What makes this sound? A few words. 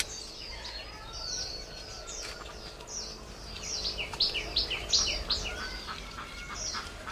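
bird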